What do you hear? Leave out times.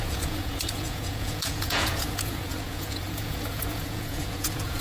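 Small clicks and taps as camera modules and the motherboard of a Redmi Note 10 Pro are handled and pressed into place in the phone's frame, over a steady low hum.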